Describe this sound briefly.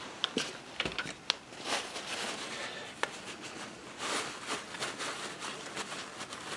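Hands scrubbing and wiping a small brass model tender-truck sideframe.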